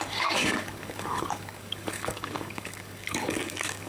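Close-up sounds of a person chewing and biting food: wet mouth clicks and soft crunches. There is a short louder noise about half a second in, and a cluster of crunching clicks near the end.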